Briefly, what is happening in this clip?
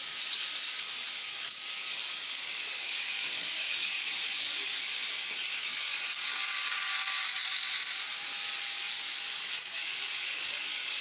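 Small electric motors of K'Nex ride models whirring over a steady hiss, with scattered light plastic clicks from the moving parts.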